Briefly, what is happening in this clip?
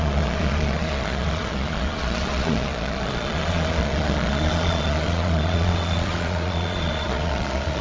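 Mini skid steer loader's engine running steadily.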